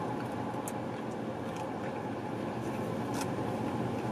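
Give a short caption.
Car engine idling, heard from inside the cabin: a steady low hum that swells and eases a little, with a few faint clicks.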